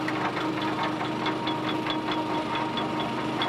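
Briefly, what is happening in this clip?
A skiff's four-stroke outboard motors running steadily at low speed, with many irregular clicks and taps over the engine hum.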